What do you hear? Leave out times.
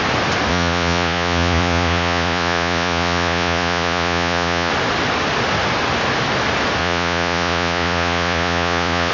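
Heavy thunderstorm rain pouring down, a steady, even hiss.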